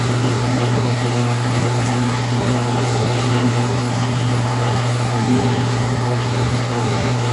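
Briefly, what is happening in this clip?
Steady low electric hum of aquarium pumps with water bubbling from the tank's air bubblers, and a few faint ticks.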